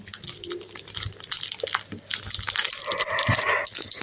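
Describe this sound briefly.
Thin plastic bag and tissue paper crinkling and tearing as they are pulled off a wrapped egg by hand, a dense run of crackles.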